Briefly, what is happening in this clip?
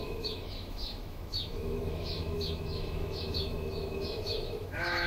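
Outdoor birdsong.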